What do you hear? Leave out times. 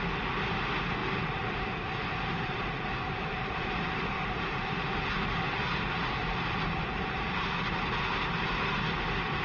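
Wind rushing over the microphone of a moving motorcycle, with the TVS Apache RTR 180's single-cylinder engine running underneath.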